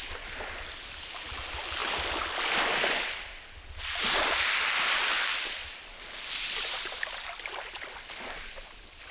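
Small waves washing up and draining back over a coral-rubble beach, the hiss of each wash swelling and fading every two to three seconds, with wind rumbling on the microphone.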